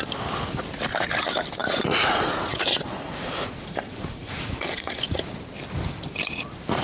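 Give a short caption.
Split firewood sticks clattering and knocking against each other as they are handled and laid out on the ground, in many irregular sharp clacks.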